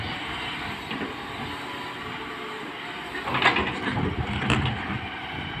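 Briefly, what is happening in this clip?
Tata Hitachi 210 tracked excavator at work: its diesel engine runs steadily while the steel bucket knocks and scrapes through rocky soil.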